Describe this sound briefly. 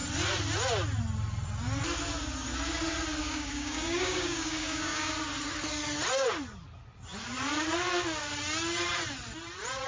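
Brushless motors and propellers of a 250-size carbon-fibre racing quadcopter, fitted with 2204-size 2300 kV motors, spinning up from the ground into a hover. They make a steady buzzing whine that wavers slightly with each throttle correction. Later on, quick throttle punches make the pitch swoop sharply up and back down several times.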